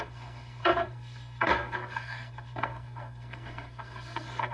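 Shop rag rubbing along a metal lathe bed and DRO scale, with a few sharp knocks about a second in and again a little later, then lighter scraping and ticks.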